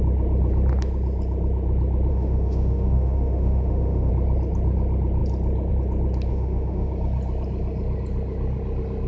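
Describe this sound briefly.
Skoda Octavia 1.9 TDI four-cylinder turbodiesel idling steadily at about 1000 rpm just after a cold start at −7 °C, heard from inside the cabin: a steady low diesel rumble that slowly gets a little quieter.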